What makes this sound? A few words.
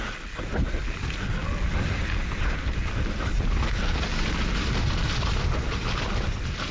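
mountain bike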